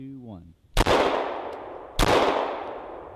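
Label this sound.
handgun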